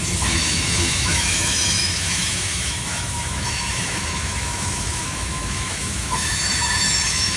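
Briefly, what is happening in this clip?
Train cars rolling past on the rails, with steady wheel rumble and thin, high wheel squeal.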